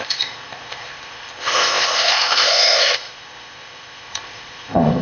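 Metal tool and wheel-hub work on a car wheel: a few light clicks, then a harsh whirring scrape of about a second and a half whose pitch rises and falls, and a heavy knock shortly before the end.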